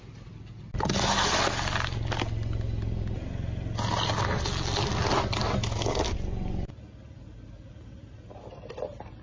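Car tyre rolling slowly over an ear of corn and crushing it: loud crunching and crackling from about half a second in for about six seconds, over a steady low hum. After that it goes quieter, with a few small cracks near the end as the tyre meets paper cups.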